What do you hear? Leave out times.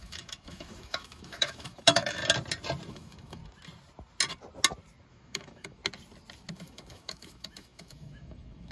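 Scattered light clicks and taps of hand work on a 50-amp RV receptacle: wires pushed into the terminals and the terminal screws turned with a screwdriver, metal on plastic and metal. The clicks come irregularly.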